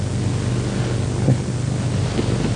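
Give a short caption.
Room tone.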